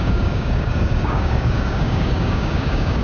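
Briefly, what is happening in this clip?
Sur Ron electric dirt bike riding through city traffic: a steady rush of wind and road noise, with a faint whine gliding up and down in pitch.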